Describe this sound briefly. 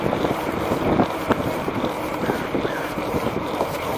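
Wind rushing over the microphone of a camera mounted on a moving bicycle, mixed with the tyre rolling on pavement. A few short sharp clicks or rattles stand out.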